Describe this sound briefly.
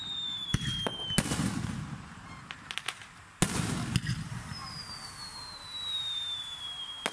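Aerial firework shells bursting one after another.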